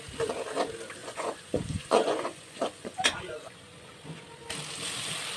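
Spatula scraping and tapping in an aluminium kadai as crushed garlic and whole spices fry in oil, with a light sizzle. The strokes come in the first three seconds; a steadier frying hiss takes over near the end.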